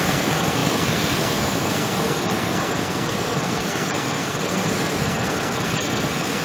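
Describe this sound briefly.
Rough surf breaking and washing up over a pebble beach: a steady, loud rush of water.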